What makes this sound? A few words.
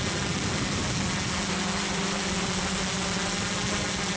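model aircraft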